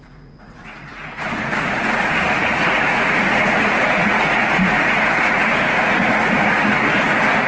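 A chamber full of senators applauding. The applause starts about a second in and holds steady.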